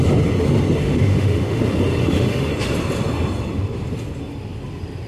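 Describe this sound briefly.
Empty GDT ore gondola wagons of a freight train rolling past on steel wheels: a heavy rumbling clatter with a few sharp clacks and a faint wheel squeal.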